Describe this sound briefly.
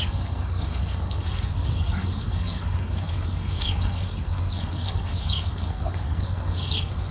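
Many small birds chirping, with short, falling calls repeated irregularly throughout, over a steady low hum.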